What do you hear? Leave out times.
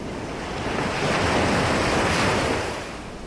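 Ocean surf breaking and washing ashore.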